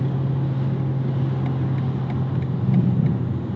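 BMW M4 G82's twin-turbo straight-six, heard from inside the cabin, cruising at low revs with a steady low drone that shifts slightly near the end. The car has an aftermarket exhaust valve control fitted.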